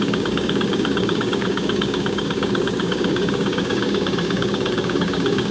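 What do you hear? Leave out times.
Small toy live-steam engine running steadily, chugging with a fast, even beat of exhaust puffs while it drives a string-belt pulley.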